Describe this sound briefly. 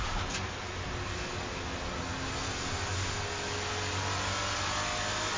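BMW 325i's straight-six engine heard from inside the cabin, running at high revs.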